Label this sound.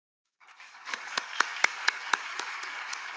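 applause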